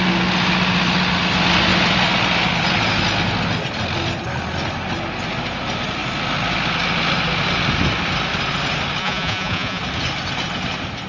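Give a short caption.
Sonalika tractor's diesel engine running steadily under load while it drives a rear rotavator tilling dry soil.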